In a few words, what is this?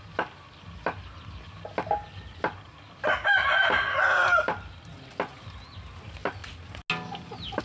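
rooster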